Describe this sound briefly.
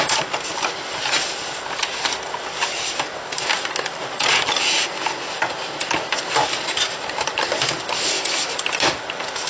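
Plastic and metal parts of a Sky+ HD receiver's hard-drive bracket being handled and fitted. Scattered clicks, taps and scrapes come at irregular moments.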